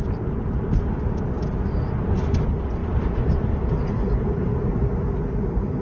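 Steady low road and tyre rumble inside a Tesla electric car's cabin while driving at about 30 mph, with one short sharp knock about a second in.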